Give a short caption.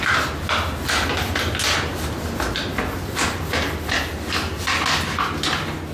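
Paper release backing being peeled off a self-adhesive, foil-faced sound-deadening mat, with the mat pressed and rubbed down by hand onto a metal wall panel.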